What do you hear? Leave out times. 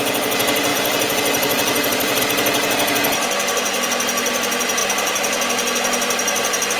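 Optimum D180x300 Vario mini lathe running at about 600–700 rpm with a spinning cutter in the chuck milling an aluminium block.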